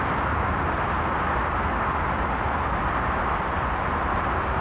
Soundscapes > Urban
Urban City Ambience (Highway, Plane overhead)
cars driving past a nearby highway, a plane flies overhead to a major airport.
cars, city, field-recording, highway, road, street, traffic